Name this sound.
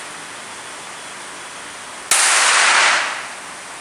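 pistol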